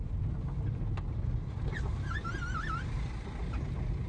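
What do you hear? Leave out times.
Steady low rumble of a car rolling slowly over a cobblestone road, heard from inside the cabin, with a few light clicks.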